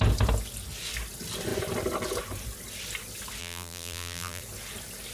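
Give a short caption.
Kitchen tap running into a stainless steel sink while bleached plastic cutting boards are rinsed and scrubbed under the stream. There are several sharp knocks in between.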